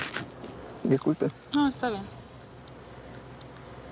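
Field insects chirping in a steady, rapid pulse, with a man saying a few short words between about one and two seconds in.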